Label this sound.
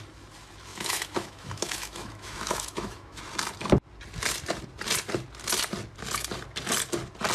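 slime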